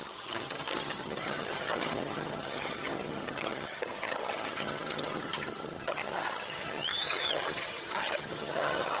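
Skateboard wheels rolling on concrete, with sharp clacks of the board and trucks hitting the surface every second or two.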